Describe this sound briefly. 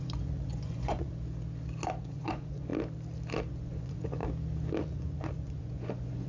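Close-miked crunching as someone bites and chews dry bar chalk.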